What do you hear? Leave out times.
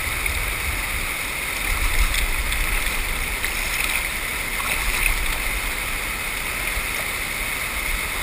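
Steady rush of a flowing river.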